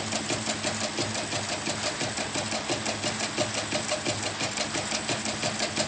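CNY E900 portable embroidery machine stitching a test design, its needle bar running in a fast, even clatter of rapid clicks. This is a test run after repair, with the machine freshly oiled and its running sound described as smooth and calm ('udah adem').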